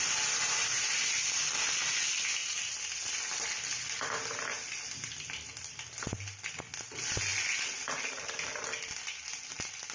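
Tempering spices (cumin and mustard seeds with green chilli) sizzling in hot oil in a kadai: a loud hiss at the start that slowly dies down, with scattered pops and clicks.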